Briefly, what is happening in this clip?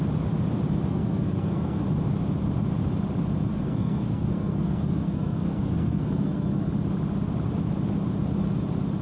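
Harley-Davidson Heritage Softail's V-twin engine running steadily at cruising speed, with the rush of riding wind, heard from the rider's seat.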